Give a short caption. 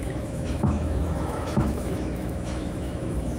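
Thick cake batter poured and scraped from a glass bowl into a bundt pan.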